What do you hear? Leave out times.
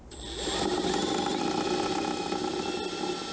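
Cordless drill with a twist bit drilling out a metal rivet, its motor whining steadily.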